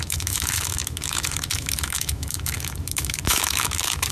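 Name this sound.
card pack wrapper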